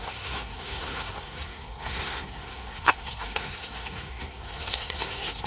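Bubble wrap rustling and crinkling as it is handled and pulled open around a glass vase, with scattered crackles and one sharp click about three seconds in.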